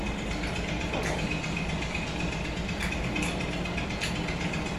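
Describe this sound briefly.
A steady low machine hum, like a motor running, with scattered faint small clicks of eating as rice is mixed and scooped by hand from a ceramic bowl.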